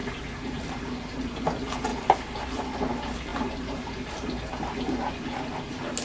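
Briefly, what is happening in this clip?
Steady rush of running water, with a few sharp clicks and taps from grass stems and smoked fish being handled on a plastic tray.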